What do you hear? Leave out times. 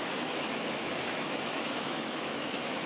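R160A-1 subway car running along elevated track, heard from inside the car: a steady rumble of wheels on rail.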